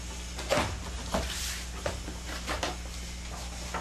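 Cardboard box being opened by hand: a string of short knocks, scrapes and rustles from the flaps and packaging, about six or seven in four seconds, the loudest about a second in.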